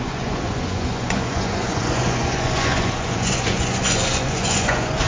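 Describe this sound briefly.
Metal spoon scraping and clinking against a stainless steel mixing bowl as a tartare is stirred and spooned out.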